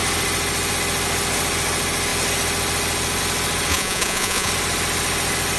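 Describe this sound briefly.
Six-spindle CNC needle winding machine running: a steady mechanical hum with several steady tones and a strong low drone.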